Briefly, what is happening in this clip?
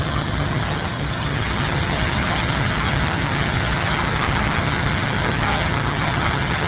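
Fountain water jets spraying in a steady hiss over a low rumble, with people talking.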